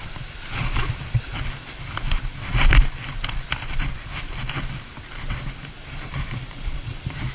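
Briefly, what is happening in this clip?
Scrambling on foot over rocks: scattered scuffs and knocks against stone.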